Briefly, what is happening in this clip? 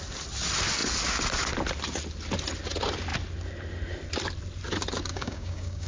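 Scattered short clicks and knocks over a steady low rumble.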